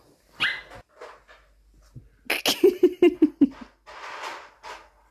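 A dog yapping: a quick run of about eight short, high barks about two and a half seconds in, with a few softer yelps before it.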